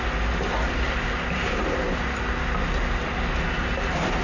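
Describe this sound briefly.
Curry gravy simmering and sizzling steadily in a nonstick kadai while a wooden spatula stirs and turns fried fish roe pieces through it, with a few soft scrapes.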